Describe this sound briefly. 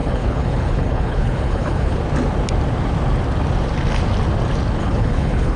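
Fishing boat's diesel engine running with a steady low rumble as the boat motors slowly into the harbour.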